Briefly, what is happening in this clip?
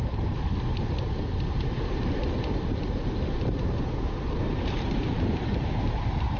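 Steady rush of wind buffeting an action camera's microphone as a road bike descends a steep hill at speed, with a deep rumble underneath.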